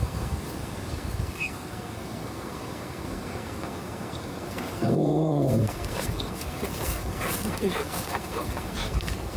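A dog gives one loud bark just under a second long, about four and a half seconds in, while begging for a treat held above its head.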